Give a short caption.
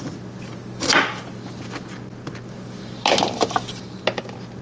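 Cauliflower florets snapped off the head by hand.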